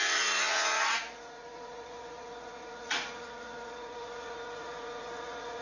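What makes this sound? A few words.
jointer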